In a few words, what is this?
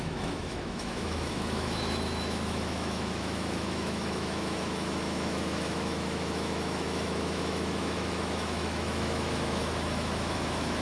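generator engine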